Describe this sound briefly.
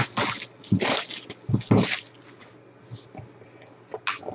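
Hands handling a cardboard trading-card box and its foam insert.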